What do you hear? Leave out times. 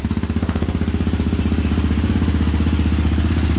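Yamaha Raptor 700's single-cylinder four-stroke engine idling steadily through a newly fitted Yoshimura RS2 exhaust, just after its first start. The exhaust beat is loud and even.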